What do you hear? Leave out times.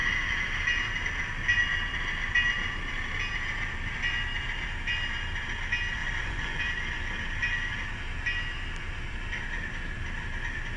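MRC 1820 DCC sound decoder in an HO-scale Athearn PRR RS-3 model diesel, playing through the model's small speaker.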